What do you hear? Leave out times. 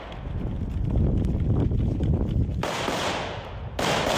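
Gunfire.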